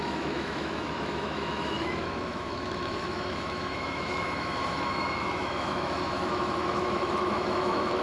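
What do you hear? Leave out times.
Kubota tractor's diesel engine running a PTO-driven water pump.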